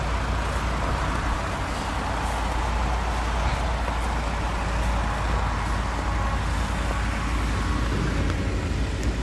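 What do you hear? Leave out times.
Volkswagen Caravelle T6's 2.0 TDI inline-four diesel idling steadily.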